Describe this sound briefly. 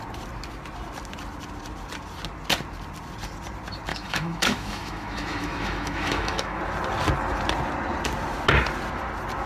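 Tarot cards being handled: a string of sharp taps and slaps as cards are knocked together and laid down on the table, with softer rustling of cards between them.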